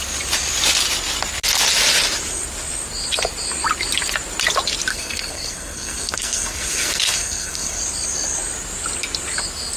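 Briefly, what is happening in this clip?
Hands and feet splashing and sloshing in a shallow stream while feeling along the bed for water snails, in scattered irregular splashes. Insects keep up a steady high drone with short repeated chirps underneath.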